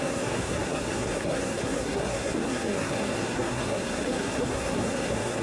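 A steady, loud mechanical rumble with a hiss over it, with no clear rhythm, that cuts off suddenly at the end.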